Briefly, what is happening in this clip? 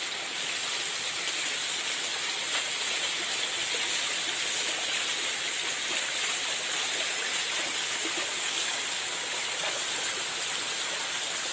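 Small rocky forest stream running steadily.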